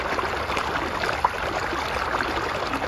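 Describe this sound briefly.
Shallow stream running over stones and pebbles: a steady babbling rush of water, with small splashes scattered through it.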